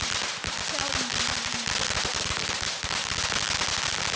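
Ground fountain firework spraying sparks: a dense hiss of rapid crackling pops that dies down near the end.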